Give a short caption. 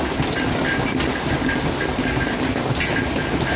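Rain falling steadily, with irregular drips tapping on a hard surface.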